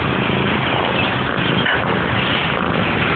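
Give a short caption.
Domestic cat purring faintly and steadily while rolling on its back.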